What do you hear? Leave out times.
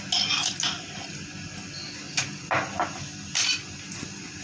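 A table knife clinking and scraping against a glass jam jar as jam is scooped out: a scattering of sharp clinks and short scrapes.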